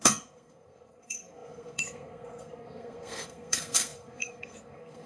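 Several irregular sharp clinks of hard objects knocking together, some with a brief ring, the loudest just after the start, over a faint steady hum.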